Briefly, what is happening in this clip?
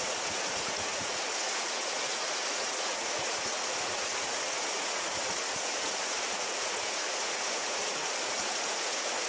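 River rapids rushing over rocks: a steady, unbroken hiss of fast, shallow water.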